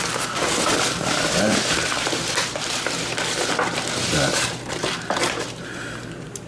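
Padded paper mailer envelope crinkling and rustling as it is handled and a die-cast toy car is pulled out of it. The crinkling goes on for about six seconds, then becomes quieter.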